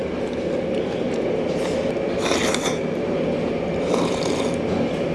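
Eating sounds: chewing, then slurps of soup drunk from a bowl, the loudest about two and a half seconds in. They sit over a steady droning hum.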